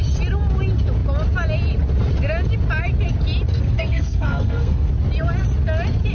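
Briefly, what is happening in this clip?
Steady, loud rumble of engine and road noise inside a Volkswagen Kombi van's cabin while it drives, with a woman's voice over it.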